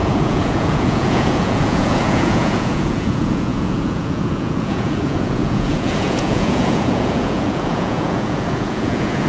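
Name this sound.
noise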